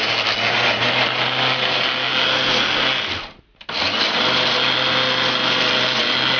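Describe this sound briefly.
Electric food processor running at speed, chopping boiled lemon peels.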